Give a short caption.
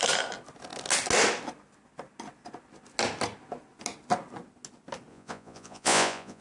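Plastic snap-in clips of a Samsung SyncMaster T240 LCD monitor's casing clicking and cracking as the bezel is pried apart with a screwdriver: irregular sharp snaps, several of them loud, with short pauses between.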